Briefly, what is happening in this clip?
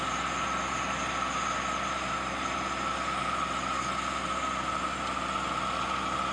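Trailer-mounted hot mastic melter-applicator machine running steadily, an even engine drone with a steady high whine over it.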